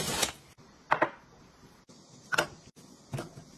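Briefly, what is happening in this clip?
Electric mini food chopper with a glass bowl running in two pulses a moment apart, its blade grinding pork and green vegetables.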